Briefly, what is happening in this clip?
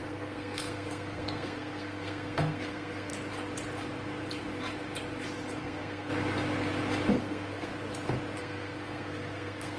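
Eating by hand: soft wet squishing and small clicks of chewing and of fingers working rice on a plastic plate.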